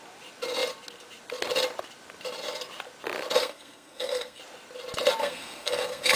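Handheld manual can opener cutting around the rim of a tin can, its key turned in short strokes about once a second, each stroke a metallic crunch with a brief squeak.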